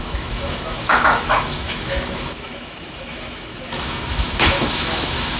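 A few gulps of water drunk from a glass, then a single sharp clunk about four and a half seconds in as the glass is set down on the table.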